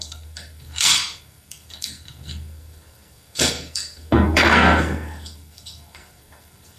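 Hand tools and small metal parts being handled on a pressure washer's brass pump head: a sharp click about a second in, then a knock and a short clatter a few seconds later.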